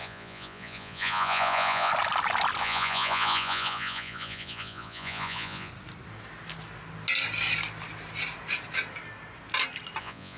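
Water pouring and splashing as pumpkin leaves are rinsed in a metal pot of water and lifted out dripping, loudest for a few seconds from about a second in. Quieter wet handling follows, with a couple of sharp splashes or knocks later on.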